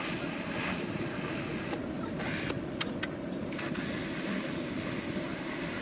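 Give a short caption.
TIG welding a fusion pass around a steering column tube: a steady low machine hum from the welding setup, with the faint hiss of the arc above it.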